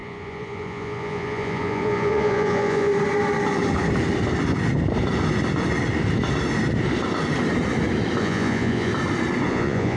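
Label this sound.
freight train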